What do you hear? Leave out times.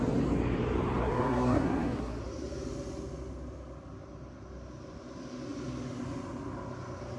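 Tractor engines running on the road.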